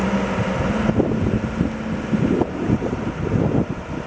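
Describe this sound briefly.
John Deere backhoe loader's diesel engine running steadily, with a higher tone rising in it at times as the backhoe works.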